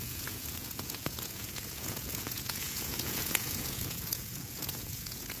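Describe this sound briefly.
Food sizzling in a pan over a campfire.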